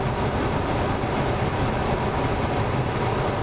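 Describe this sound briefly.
Blizzard wind rushing over the microphone with the low, steady running of a nearby vehicle engine, over several shots that change abruptly.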